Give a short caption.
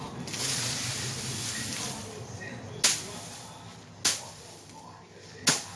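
A wooden pole beating a pile of dried bean plants to thresh the beans from their pods.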